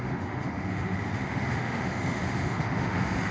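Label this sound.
freight train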